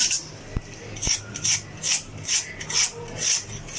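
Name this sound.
vegetable peeler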